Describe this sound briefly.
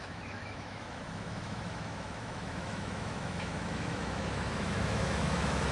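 Street traffic noise.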